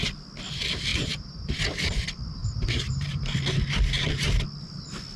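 Scattered soft rustling and scuffing sounds, in irregular clusters, over a steady high-pitched insect drone.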